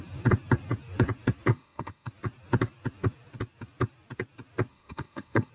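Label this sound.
keyboard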